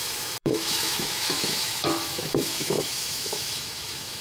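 Food sizzling in oil in an aluminium pot while a wooden spoon stirs it, knocking against the pot several times, each knock with a short metallic ring.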